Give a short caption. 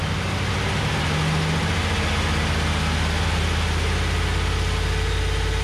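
A 2015 Chevrolet Silverado's engine running steadily on its first run after a fresh oil change.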